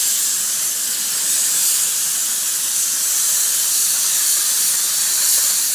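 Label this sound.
spray gun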